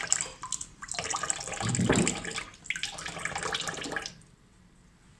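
Kitchen tap running into a cup and metal pot in a stainless steel sink, the splashing changing in strength as the stream moves. It stops about four seconds in as the tap is turned off.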